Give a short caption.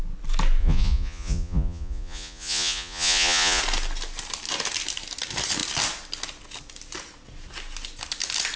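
Wrappers of Panini Contenders football card packs being torn open and crinkled by hand, in irregular bursts, as the cards are pulled out and handled.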